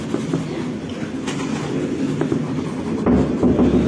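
Green coloured pencil shading a word on a paper workbook page, a faint scratching of short back-and-forth strokes that gets louder about three seconds in.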